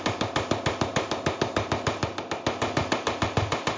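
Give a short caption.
An Anyang self-contained air power hammer with flat dies pounds a red-hot stainless-clad San Mai billet in a rapid, steady run of blows. This is the forge weld being set at welding heat.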